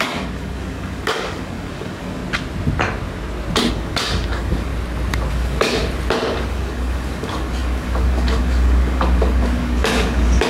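Hammer blows on wood, about a dozen sharp knocks at an uneven pace, some close together in pairs, over a steady low rumble.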